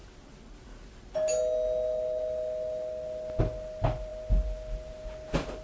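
Two-tone doorbell chime, ding-dong: a higher note, then a lower one a moment after, both ringing on and slowly fading. A few sharp thumps follow partway through.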